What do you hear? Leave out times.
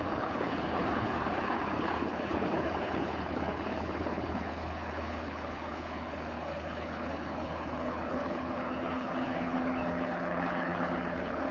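Black Hawk military helicopter flying over.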